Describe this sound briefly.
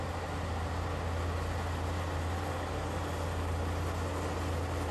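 Shantui crawler bulldozer's diesel engine running steadily as the machine pushes earth.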